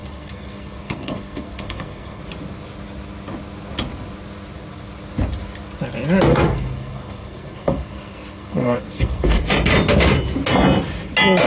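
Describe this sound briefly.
Intermittent metallic clinks and knocks from hand work on copper pipe and brass valve fittings, with two brief hissing bursts.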